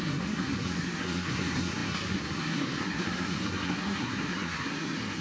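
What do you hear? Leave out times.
Beechcraft King Air B200's twin Pratt & Whitney PT6A turboprop engines running at low power as the aircraft taxis: a steady low propeller hum with a turbine hiss above it.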